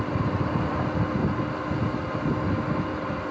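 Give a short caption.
Sur-Ron X electric dirt bike's motor and drivetrain whining steadily at a constant cruising speed, with wind rumbling heavily on the microphone.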